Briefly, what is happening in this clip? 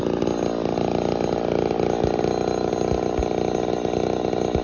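Ported Poulan 245A two-stroke chainsaw idling steadily.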